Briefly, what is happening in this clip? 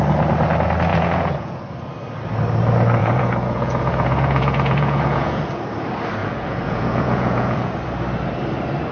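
Scania 164 L 480's 16-litre V8 diesel engine pulling away and accelerating through the gears, heard from inside the cab.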